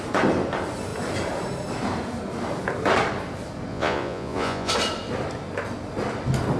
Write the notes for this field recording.
Manam Meat Market, Marché de viande de Manama - Barhain